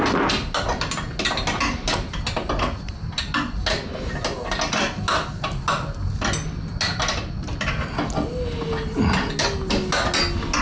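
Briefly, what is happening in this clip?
Hand tools and metal parts clicking and clinking in a rapid, irregular series as bolts are worked loose in a car's engine bay.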